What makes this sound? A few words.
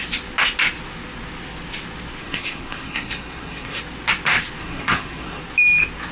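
spot welder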